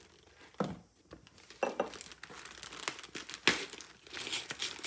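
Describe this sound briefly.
Crinkly packaging being handled.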